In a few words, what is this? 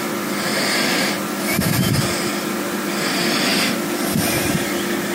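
breathing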